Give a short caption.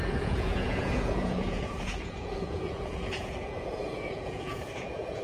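A GO Transit MP40PH-3C diesel locomotive hauling bilevel coaches passes close at speed, its engine running loud with wheels clacking over rail joints.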